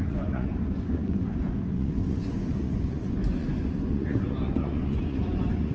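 Ambience of an indoor soccer game: a steady low rumble through a large turf arena, with faint distant shouts and voices of players.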